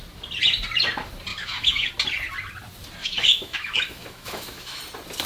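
Caged pet budgerigars chirping and chattering in short, scattered bursts.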